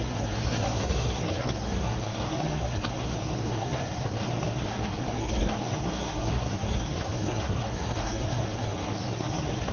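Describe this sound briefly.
Tractor-drawn air seed drill working through a field, heard from on the drill: a steady mechanical rumble with the tractor's engine running behind it.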